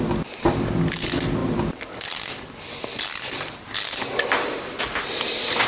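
Ratchet wrench clicking in about four short bursts as bolts are undone on a throttle body.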